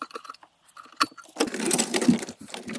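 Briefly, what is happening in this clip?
Hands working under a car dashboard, disconnecting a cable from the heater blower motor housing and pulling the heater duct loose: scattered clicks and taps.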